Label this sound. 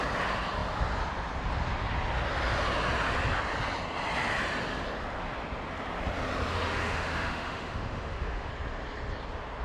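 road traffic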